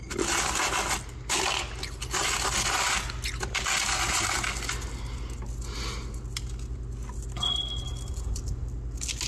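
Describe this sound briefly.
Freezer frost ice crunched and chewed by mouth, with clicks and scrapes of a metal spoon in a plastic bowl.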